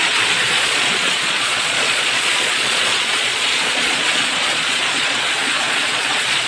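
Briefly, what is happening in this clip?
Steady, even rush of a waterfall.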